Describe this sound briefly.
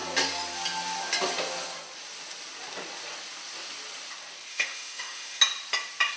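Pike fillets and champignon mushrooms sizzling in olive oil in steel frying pans, a steady hiss.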